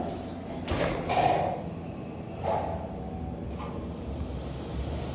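Schindler 400AE elevator's sliding doors closing, with a few short knocks and rustles; the loudest comes a little after half a second in. A low hum rises near the end as the car gets ready to move.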